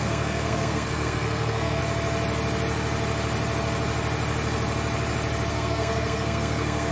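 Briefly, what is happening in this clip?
Scrap car baler's power unit running steadily, a constant machine hum with a fixed droning tone, while its hydraulic grab lifts a car shell.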